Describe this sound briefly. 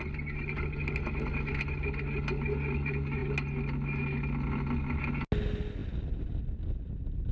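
Dragonfly ultralight's engine and pusher propeller running steadily, buried in heavy wind noise on a wing-strut-mounted microphone.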